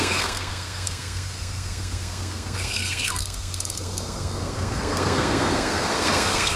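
Small surf breaking and washing up a beach, with wind rumbling on the microphone. A brief squeaky sound comes about three seconds in.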